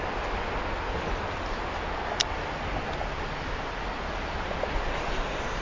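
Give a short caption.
Steady low rumble and hiss of outdoor background noise.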